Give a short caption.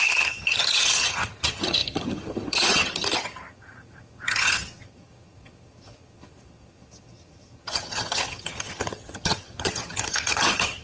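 Plastic packaging being handled and opened by hand: irregular short bursts of rustling, tearing and clicking.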